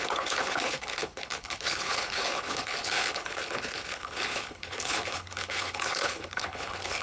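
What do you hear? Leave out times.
Clear plastic blister tray crinkling and crackling in irregular clicks as hands pull and pry at it to free an action figure from its packaging.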